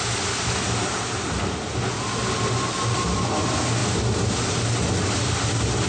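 Water jets of a large illuminated fountain spraying and splashing down into the basin: a steady rushing hiss.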